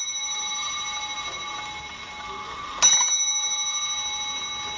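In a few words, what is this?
clock chime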